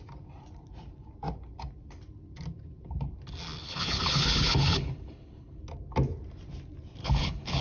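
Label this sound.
power driver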